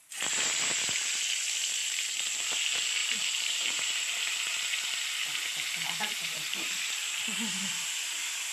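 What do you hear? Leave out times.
Metal utensils clinking and knocking against a kadhai.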